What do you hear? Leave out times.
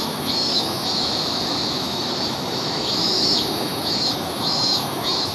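Insects calling outdoors in rapid, pulsing high-pitched trills that swell and fade.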